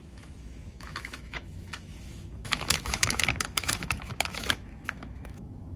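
Plastic snack bag of chocolate pretzels crinkling and crackling as a hand handles it, a short rustle near the start and a dense run of quick crackles from about two and a half to four and a half seconds in.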